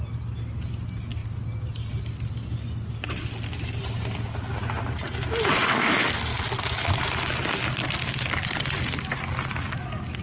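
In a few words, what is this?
bicycle tyres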